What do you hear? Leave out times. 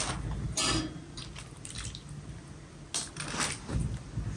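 Metal serving tongs and spoon clinking against a ceramic plate while dishing up food.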